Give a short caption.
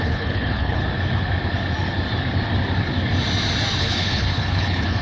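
Passenger train crossing a steel truss railway bridge: a steady low rumble of the carriages, with a thin, steady high-pitched tone held over it for most of the crossing.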